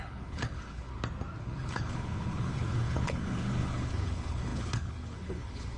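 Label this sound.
meat cleaver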